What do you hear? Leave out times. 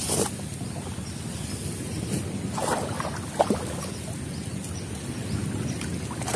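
Water sloshing and splashing as a person wades in shallow pond water, hauling up a fishing net, with a few sharper splashes spread through, over a steady low rumble.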